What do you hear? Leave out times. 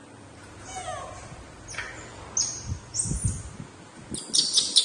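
Young macaques giving high-pitched squeaks and chirps.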